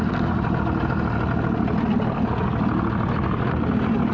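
Boat's outboard motor idling steadily in neutral.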